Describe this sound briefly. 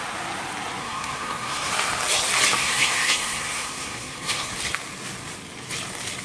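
Green beans and onions sizzling in olive oil in a stainless steel pot.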